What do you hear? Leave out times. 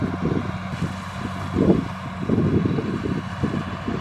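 Kubota DC-70 Plus rice combine harvester running steadily while cutting rice: a steady diesel engine hum with the drone of its threshing machinery. Wind buffets the microphone in irregular low gusts.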